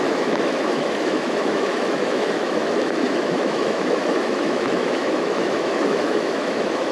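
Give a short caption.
Fast-flowing river water rushing over a shallow, rocky riffle close by: a steady, even rush.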